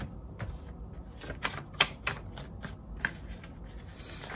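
A tarot deck being shuffled and handled by hand: irregular papery clicks and flicks of cards, with a sharper snap right at the start.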